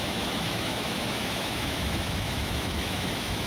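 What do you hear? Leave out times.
Steady rush of a tall waterfall pouring down a rock face, heard close.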